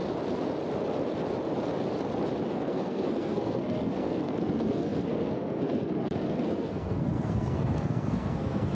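Wind buffeting the camera microphone in a steady rumble, with the wash of distant surf beneath it. The sound breaks off for an instant about five and a half seconds in, and the low wind rumble comes back heavier after it.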